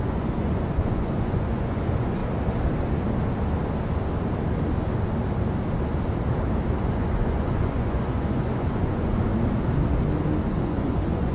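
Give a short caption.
Steady low outdoor rumble on a stormy night, with a constant thin high-pitched tone over it and no distinct thunderclap.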